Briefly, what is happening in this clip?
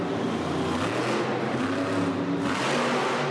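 Grinder monster truck's supercharged V8 engine revving up and down repeatedly as the truck drives on the arena's dirt track.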